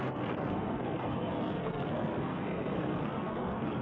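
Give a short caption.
Steady, loud traffic noise from cars and buses on a busy city avenue.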